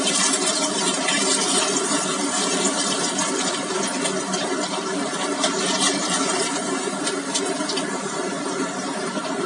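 Tofu slices deep-frying in hot oil in a wok: a steady sizzle dotted with sharp crackling pops, over a steady low hum.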